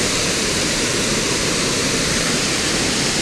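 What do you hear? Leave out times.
Small creek waterfall spilling over rock ledges into a pool: a steady, even rush of falling water.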